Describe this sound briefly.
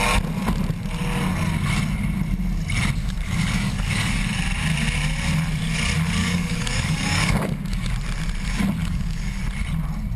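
Demolition derby car's engine running loud and rough, heard from inside the gutted cabin, with a few sharp knocks and clunks scattered through it.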